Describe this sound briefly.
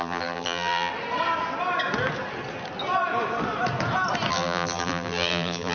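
Basketball dribbled on a hardwood gym floor, with many overlapping crowd voices and shouts echoing in the large gym.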